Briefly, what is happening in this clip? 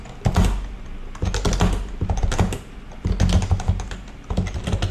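Typing on a computer keyboard.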